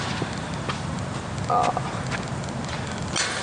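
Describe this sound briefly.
Sharp crack as a pitched ball meets a plastic bat.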